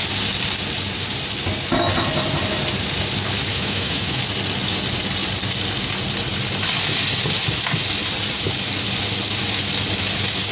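Small whole fish sizzling as they pan-fry in oil, a steady hiss that grows louder about six and a half seconds in. A few light clicks come from chopsticks turning the fish in the pan.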